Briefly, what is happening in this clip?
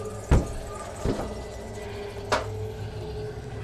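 Four sharp knocks or bangs, the first two loud, over a steady low hum.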